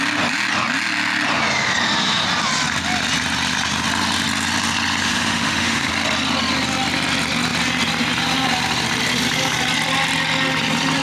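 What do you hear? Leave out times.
Monster truck engine revving hard.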